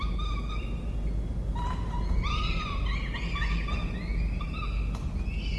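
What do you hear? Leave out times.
Peregrine falcon chicks begging while being fed: faint, rapid, high-pitched repeated calls that come in runs, with two short pauses.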